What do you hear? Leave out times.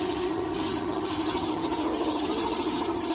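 Gravity-feed paint spray gun hissing as it sprays silver paint, the hiss breaking off briefly a few times, over a steady hum.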